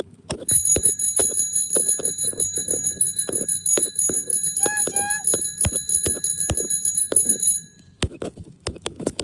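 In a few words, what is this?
bell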